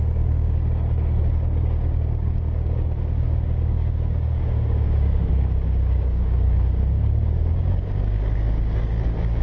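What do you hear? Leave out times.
Bellanca Citabria 7ECA's air-cooled flat-four engine and propeller heard from inside the cabin, running steadily at low power while taxiing.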